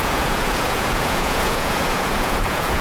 Punta Falcone, Piombino LI, Italy - Waves at Punta Falcone
Waves at Punta Falcone, one of the wildest and most beautifl places in Piombino, Tuscany.
17 March 2018